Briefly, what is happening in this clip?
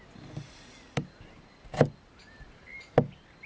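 Kitchen knife chopping tomatoes on a thick wooden log-slice board.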